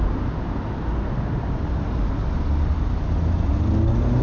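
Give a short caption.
Steady road traffic noise: a low rumble of passing and idling motor vehicles.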